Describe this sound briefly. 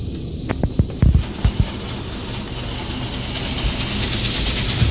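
Petit Accutrac 360i automatic car wash heard from inside the car's cabin. A steady low rumble runs throughout.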